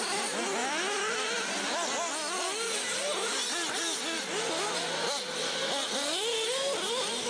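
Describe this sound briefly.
Several radio-controlled model buggies racing together. Their motors whine up and down in pitch as they speed up and slow down, and the whines overlap throughout.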